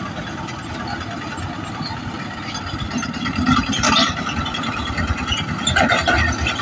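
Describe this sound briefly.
Mixed road traffic crossing a railway level crossing: motorcycle and small truck engines running, with sharp clatters and rattles now and then as vehicles bump over the rails.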